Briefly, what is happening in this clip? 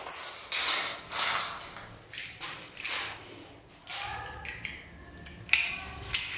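Chrome shower-mixer fittings being handled and fitted by hand: a run of light metallic clicks and taps, several with a short high ring.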